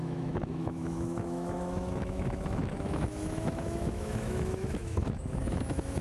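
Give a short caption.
Turbocharged Toyota 2JZ inline-six in a swapped Mustang, pulling hard through the gears: its pitch climbs and drops back at each shift.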